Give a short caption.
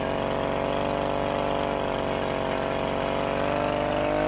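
BT80 80cc two-stroke motorized-bicycle engine running under way.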